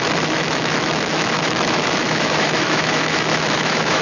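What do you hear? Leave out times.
Perkins 4006 six-cylinder diesel generator engine running loud and steady.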